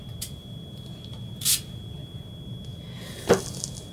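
A few short hisses from a small water mister spraying a marker-inked rubber stamp, the loudest about halfway through, followed by a light click near the end.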